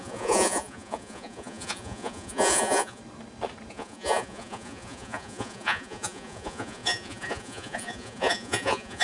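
A man eating noodles in beef bone soup: two loud slurps, about half a second in and again about two and a half seconds in, with many light clicks of chopsticks and a spoon against porcelain bowls.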